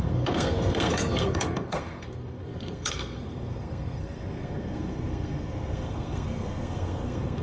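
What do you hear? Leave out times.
Semi truck engine running with a steady low drone.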